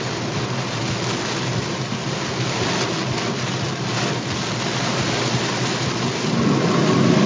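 Heavy downpour on a car's roof and windscreen, heard from inside the moving car, with the hiss of tyres on the flooded road. The noise grows louder near the end.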